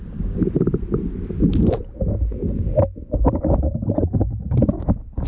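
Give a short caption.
Muffled low rumbling with irregular knocks and clicks: handling noise and water against a kayak hull, heard through a waterproof action-camera housing while a fish is fought on rod and reel.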